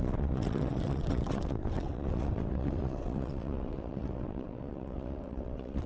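Strong wind buffeting the microphone near a large tornado, a loud steady rush with scattered knocks as the camera is picked up and moved. The wind eases somewhat about four seconds in, then picks up again near the end.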